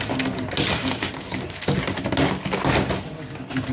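Packing tape being ripped off a cardboard box in several short, irregular rasping tears, with the cardboard rustling as it is handled.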